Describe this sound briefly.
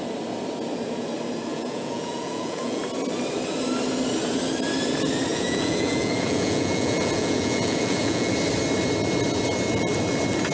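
Embraer 195's GE CF34 turbofan engines heard inside the passenger cabin, running steadily at taxi power.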